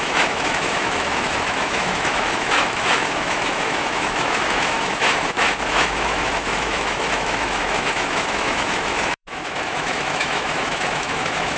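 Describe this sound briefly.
Steady rain falling, heard as a continuous hiss, with a few short rattles of peanuts being shaken on a flat bamboo winnowing tray.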